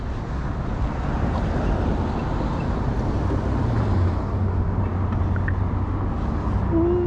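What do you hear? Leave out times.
City street traffic.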